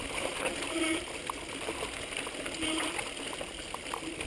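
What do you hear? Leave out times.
Mountain bike rolling down a rocky dirt trail: a steady low rumble of tyres on loose ground and wind, with scattered sharp clicks and rattles as the bike runs over stones, and a buzzing tone that comes and goes.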